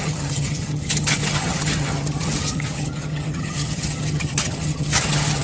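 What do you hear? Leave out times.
Dry, crumbly sand-cement chunks being crushed in bare hands, crackling and crunching with several sharp cracks, as the broken grit and dust pour and sift down onto loose sandy dirt.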